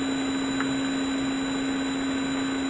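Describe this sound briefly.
A steady low electrical hum over a faint hiss.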